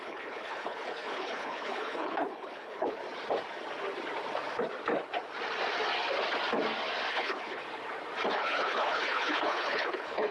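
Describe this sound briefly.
Car assembly-line factory noise: a steady din with frequent sharp knocks and clatter from parts being fitted.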